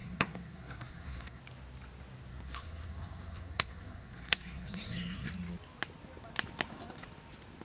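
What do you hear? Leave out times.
Split firewood sticks knocking and clicking as they are laid and pushed into a small cooking fire.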